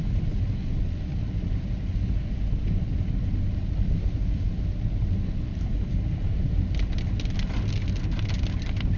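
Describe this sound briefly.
Car driving, a steady low rumble of engine and road noise.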